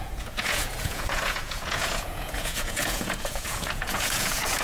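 Soft, irregular rustling and scraping handling noises, with a few sharper taps scattered through.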